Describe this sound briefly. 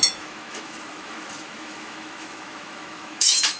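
Loose ceiling fan parts, plastic blade brackets and small screws, being set down and tossed onto a work table: about eight irregular clinks and clatters.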